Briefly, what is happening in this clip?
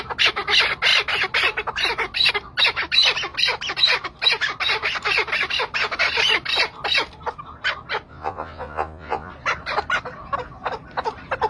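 Caged chukar partridge calling: a long run of rapid, repeated chucking notes that carries on almost without a break.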